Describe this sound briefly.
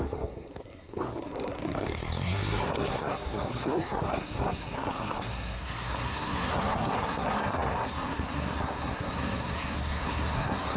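Yanmar diesel engine of a Thwaites Mach 201 high-tip dumper running while the skip is raised, tipped and lowered.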